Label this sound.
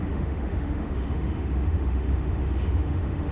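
diesel train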